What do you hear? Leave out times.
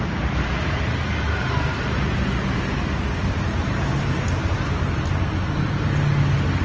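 Steady road-traffic noise.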